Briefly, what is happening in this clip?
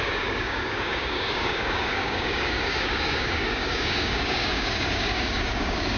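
Boeing C-17 Globemaster III's four turbofan jet engines on landing approach, a loud steady jet rumble as the aircraft flies low overhead.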